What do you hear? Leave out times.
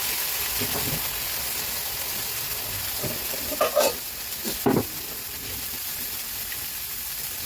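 Oil sizzling steadily as food fries in a steel wok on a gas burner, with a spatula stirring and a few sharp knocks against the wok.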